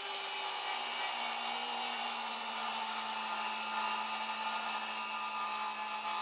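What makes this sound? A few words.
circular saw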